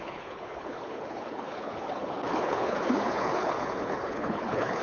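Sea water washing and surging against shoreline rocks, an even rushing noise that swells louder about halfway through.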